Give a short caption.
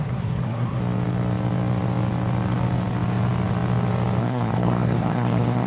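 A steady low hum with several evenly spaced overtones over a light hiss, growing slightly louder.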